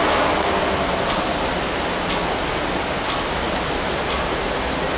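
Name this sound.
clock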